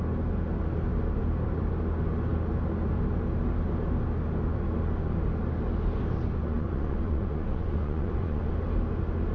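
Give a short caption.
Steady in-cabin noise of a car cruising on a highway: low tyre and road rumble with engine hum, heard from inside the car.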